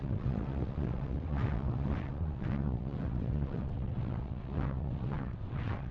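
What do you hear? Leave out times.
Wind buffeting the microphone of a rider's helmet camera as a horse gallops across grass.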